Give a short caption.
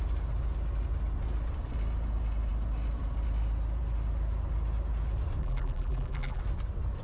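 Steady low rumble of a semi-truck's engine and tyres, heard from inside the cab while cruising at highway speed.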